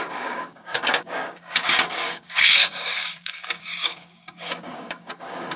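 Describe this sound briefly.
Small magnetic balls clicking and snapping together as rows of them are set down and joined into a block: many sharp, irregular clicks, with a few short stretches of rattling and rubbing as clusters slide against one another.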